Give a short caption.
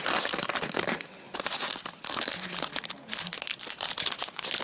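Foil wrapper of a Pokémon Dragons Exalted booster pack crinkling in the hands in repeated bursts as it is flexed and torn open.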